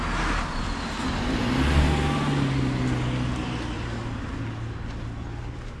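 A car driving past: its tyre and engine noise swells to a peak about one and a half seconds in, then slowly fades, leaving a low engine hum.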